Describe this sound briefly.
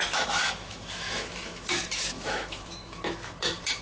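Large knife carving slices off a pork roast held with a carving fork on a wooden cutting board: a run of irregular sharp taps and clicks as the blade hits the board and the metal knife and fork clink together.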